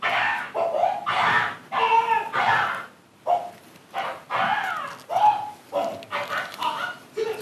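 Film clip soundtrack played over the room's speakers: a man loudly mouthing off in quick bursts of speech.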